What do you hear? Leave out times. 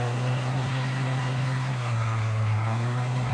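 Heavy earthmoving machine's diesel engine running under load.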